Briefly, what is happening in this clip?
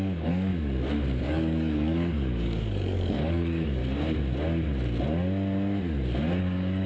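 Side-by-side UTV engine running hard, revving up and down over and over.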